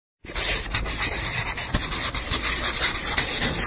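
Pen scratching continuously across a drawing surface as lines are sketched, starting about half a second in.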